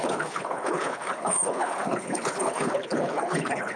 tondatei.de: nonnenhorn, paddeln, bodensee
ruderboot, see, wasser, plätschern